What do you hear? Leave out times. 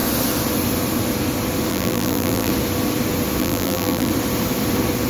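Bodor CNC laser cutting machine running as it cuts sheet steel: a steady mechanical hum and rush.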